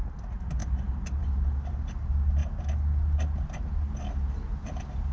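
Scattered small metallic clicks and taps as an Allen key and screws are fitted to a steering wheel quick-release hub, over a steady low rumble.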